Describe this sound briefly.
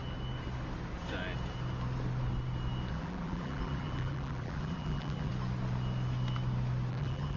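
City street traffic: vehicles running past and a low steady engine hum.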